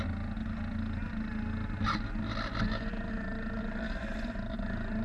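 Model lobster boat's small motor running steadily with a low hum and a faint steady whine as it moves across the water. A few sharp knocks come through along the way.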